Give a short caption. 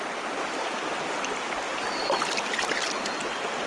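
Steady rush of flowing creek water.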